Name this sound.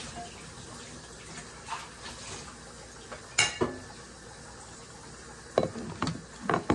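pots and utensils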